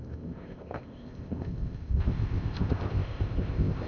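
Wind buffeting the microphone on the deck of a small sailboat, with water moving around the hull. The wind noise grows louder about two seconds in.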